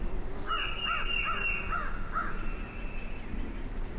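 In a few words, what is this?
wild turkey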